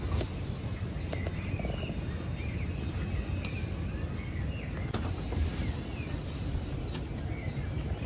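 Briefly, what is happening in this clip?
Birds chirping, many short scattered calls over a steady low background noise.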